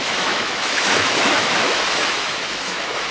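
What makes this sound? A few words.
ocean waves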